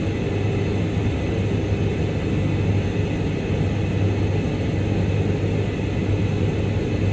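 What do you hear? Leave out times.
Steady low hum of industrial plant machinery with an even hiss over it.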